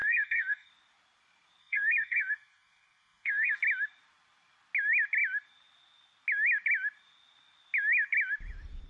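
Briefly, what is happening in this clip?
A nightjar singing.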